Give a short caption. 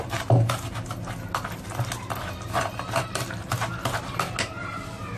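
A spoon scraping and tapping against a stainless-steel mesh strainer as custard apple pulp is worked to separate out the seeds: quick, irregular scrapes and clicks.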